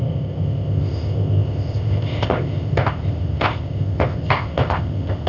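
Table tennis ball knocking on paddles and the table during a rally: one sharp knock at the start, then after a pause a quick run of about a dozen knocks from two seconds in. A steady low hum runs underneath.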